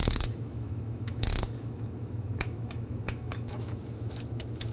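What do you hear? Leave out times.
Hand tools on engine bolts being torqued to 80 inch-pounds: about a dozen sharp metallic clicks and short ratcheting bursts at uneven intervals, the clicks of a click-type torque wrench and ratchet as each bolt is brought to spec, over a faint steady low hum.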